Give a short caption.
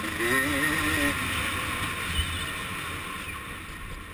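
1989 Suzuki RM250 single-cylinder two-stroke motocross bike heard from on board, its engine revving up and down as it is ridden hard through the gears.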